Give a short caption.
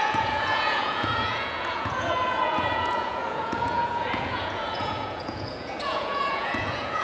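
Indoor basketball game: many indistinct voices from the crowd and players echoing in a gym, with a basketball dribbling on the hardwood court now and then.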